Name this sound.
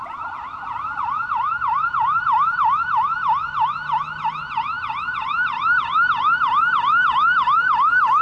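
siren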